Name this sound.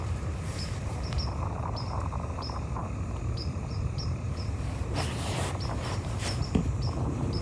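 warning siren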